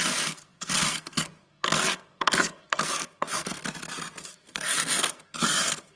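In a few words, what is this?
frost scraping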